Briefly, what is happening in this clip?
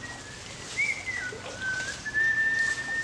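A person whistling a slow, wandering tune, one clear note stepping up and down in pitch, over a faint steady low hum.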